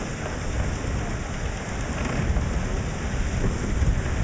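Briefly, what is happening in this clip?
Rushing hiss of spray and water streaming off the hull of an 18 m proa sailing fast on a broad reach, over a heavy, gusting rumble of wind on the microphone.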